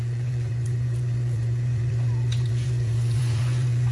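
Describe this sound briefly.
A steady low motor hum with a few faint ticks.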